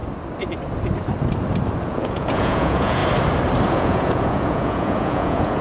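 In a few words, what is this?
traffic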